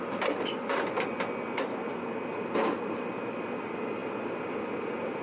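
Heil gas furnace running steadily with its newly replaced Fasco draft inducer blower motor: a steady hum with a faint whine, running quietly. A few knocks and bumps sound over it, the loudest about half a second and two and a half seconds in, and the sound cuts off suddenly near the end.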